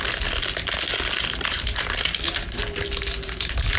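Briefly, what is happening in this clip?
Silver foil wrapper of a Panini Mosaic football hobby pack crinkling continuously as it is handled and pulled open by hand, with a couple of soft low bumps.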